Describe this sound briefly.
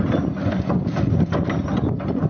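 Hydraulic excavator's diesel engine running under load, with the scraping and crunching of its steel bucket breaking and shoving concrete rubble.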